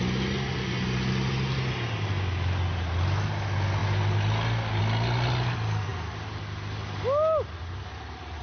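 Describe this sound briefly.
Engines of rice-harvest machinery, a combine harvester and tracked rice-sack carriers, running under load, their speed rising and falling again and again.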